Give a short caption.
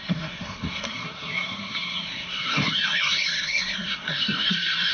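A few light knocks of handling in the boat.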